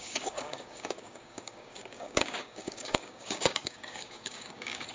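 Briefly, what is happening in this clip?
Cardboard toy-train packaging being handled and opened by hand: irregular rustling, crinkling and scraping, broken by sharp clicks and taps.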